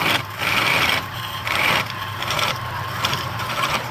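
Woodturning tool cutting the rim of a spinning hollow wooden box on a lathe, a scraping cut that comes and goes in short passes over the lathe motor's steady low hum.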